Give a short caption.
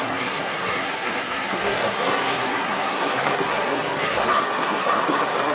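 Steady bowling-alley din: balls rolling down the wooden lanes and pins clattering across many lanes, with a few faint knocks.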